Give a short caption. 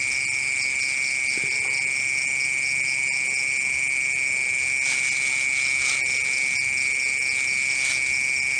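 An insect trilling in one steady, unbroken high note.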